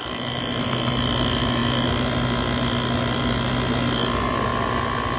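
Air conditioner running steadily: a constant fan rush with a low hum and a thin, high, steady whine above it.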